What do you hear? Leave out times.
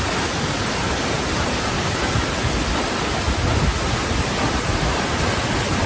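A tall waterfall pouring down a cliff face: a steady, even rush of falling water, with an uneven low rumble underneath.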